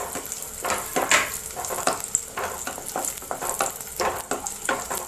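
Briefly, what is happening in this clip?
Cashew pieces and raisins sizzling in hot ghee in a pan as a wooden spatula stirs them, with frequent, irregular scraping strokes against the pan.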